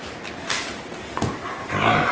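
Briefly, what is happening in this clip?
Siberian husky making low, grumbling growl-like vocalizations while play-wrestling with a husky puppy.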